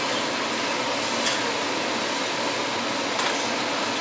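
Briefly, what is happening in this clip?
Busy food-stall kitchen ambience: a steady background din with scattered clinks and knocks of utensils and dishes.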